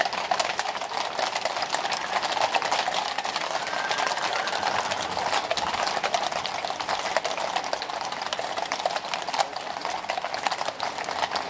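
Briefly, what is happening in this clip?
Many horses' hooves clip-clopping at a walk on brick street paving. The hoofbeats overlap into a continuous clatter.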